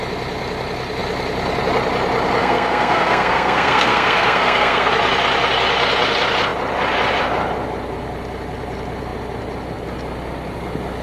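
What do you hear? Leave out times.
A 1984 M923 5-ton military cargo truck's Cummins six-cylinder diesel idling steadily with a diesel clatter.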